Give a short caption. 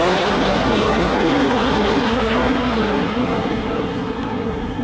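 Winged Super Sportsman sprint cars racing on a dirt oval, engines running hard as the pack circles.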